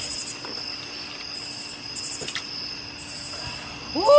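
Crickets chirping in repeated pulses over a steady insect drone. Near the end a person lets out one short, loud shout that rises and then holds.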